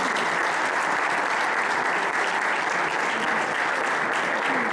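A room full of people applauding: steady, dense hand-clapping.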